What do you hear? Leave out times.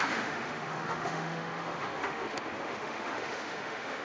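Steady rushing outdoor background noise with a few faint knocks and clicks scattered through it.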